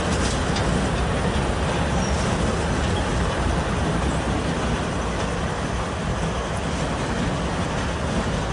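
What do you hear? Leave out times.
A freight train's diesel locomotives passing close by, with the engines rumbling steadily and heavy steel wheel noise on the rails.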